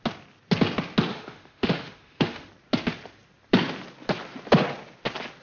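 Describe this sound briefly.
Boxing punches from two boxers sparring in a ring.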